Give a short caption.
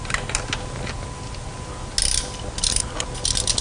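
Hand ratchet wrench clicking in short bursts as it is worked back and forth to drive in a 10 mm bolt.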